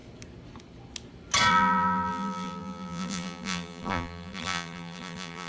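A metal spoon knocks once, sharply, against an aluminium saucepan about one and a half seconds in, and the pan rings like a bell, the tone dying away over a couple of seconds. Soft clicks and taps of the spoon come before and after as a spoonful of butter is dropped into the pan.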